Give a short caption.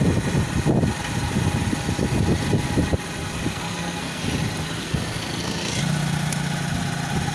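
A small vehicle's engine running steadily while travelling.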